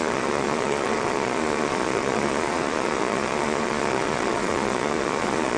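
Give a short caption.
Steady whirring of a running fan-type machine, with a faint low hum under it and no change through the whole stretch.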